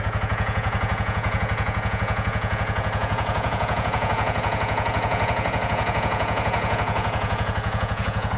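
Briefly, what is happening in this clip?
Yamaha New Jupiter MX's 135 cc single-cylinder four-stroke engine idling steadily. It runs on old Enduro Racing oil and sounds slightly rough, like a tractor.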